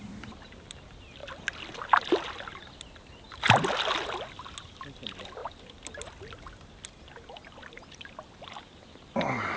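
Hooked carp splashing at the water's surface as it is played in to the net: sudden splashes about two seconds in, a louder one about four seconds in and another near the end, with small clicks scattered between.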